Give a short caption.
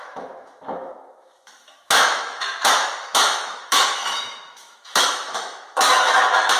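Claw hammer smashing a marble-look bathroom vanity countertop with a moulded-in sink.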